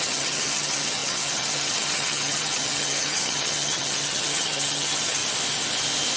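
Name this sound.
hair clippers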